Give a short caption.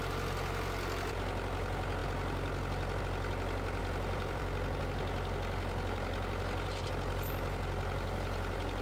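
International B275 tractor's four-cylinder diesel engine running steadily.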